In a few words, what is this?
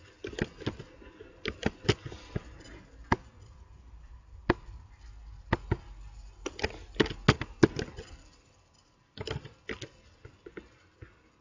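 mouse click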